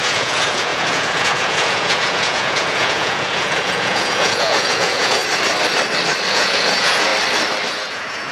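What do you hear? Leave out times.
Double-stack intermodal container train's well cars rolling past, wheels clicking over the rail joints with a steady rumble.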